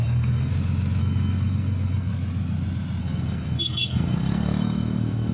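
Lorry's diesel engine running with a steady low drone as it moves off, loaded with a backhoe loader; about three and a half seconds in there is a brief sharp sound and the engine note rises as it accelerates.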